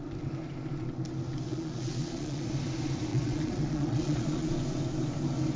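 Steady hum of a Traeger pellet grill's motor and fan, and from about two seconds in, a hiss of apple juice being sprayed from a trigger spray bottle onto the smoking pork butts.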